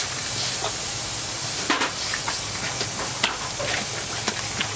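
Food sizzling and frying hard in a hot wok, with a few sharp clicks, the loudest about two and three and a half seconds in, over a steady low hum.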